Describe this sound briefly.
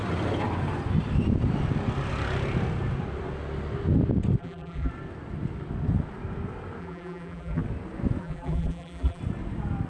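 Street traffic.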